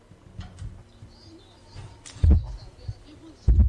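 Two dull, low thumps, the first about two and a half seconds in and the second near the end, over faint background noise.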